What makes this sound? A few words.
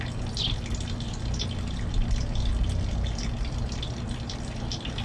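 finch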